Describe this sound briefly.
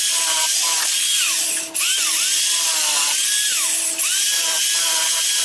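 Electric drill boring into the car's sheet-steel floor pan, its motor pitch sagging and recovering as the bit bites and eases off.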